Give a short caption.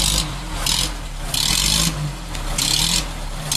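1924 Bullnose Morris Cowley's four-cylinder engine running at idle, still cold from a cold start.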